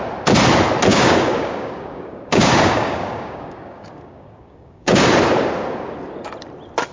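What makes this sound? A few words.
rifle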